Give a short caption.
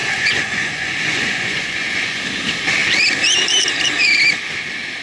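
Motorcycle riding along a road: engine and wind noise on the bike-mounted camera, growing steadily louder as the bike picks up speed.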